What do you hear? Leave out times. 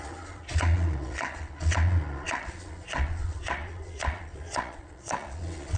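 A large kitchen knife chopping on a cutting board.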